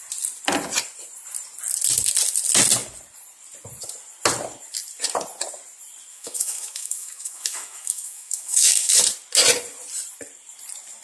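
Fresh leafy herbs being handled and cut with a kitchen knife on a plastic cutting board: scattered knife knocks on the board mixed with rustling and tearing of the leaves, in irregular bursts rather than a steady chopping rhythm.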